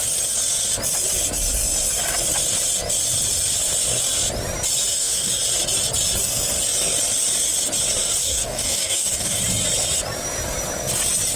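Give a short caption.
Electric arc welding on steel square tubing: the crackling hiss of the arc as tack welds are laid. It stops and restarts several times with short pauses between welds.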